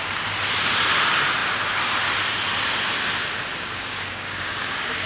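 Ambient noise of an ice hockey game in a rink: a steady hiss that swells about half a second in and again near the end, with no clear speech.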